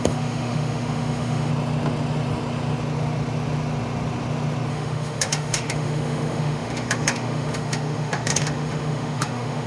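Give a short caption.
Steady low hum of the reach-in cooler's fans running.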